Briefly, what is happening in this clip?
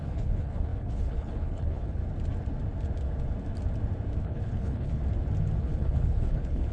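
Steady low rumble inside a car's cabin as it drives on a snow-covered road: engine and tyre noise.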